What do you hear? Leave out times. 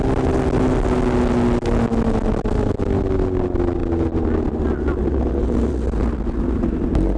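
Motorcycle engine heard from on board at road speed, with wind rushing over the microphone.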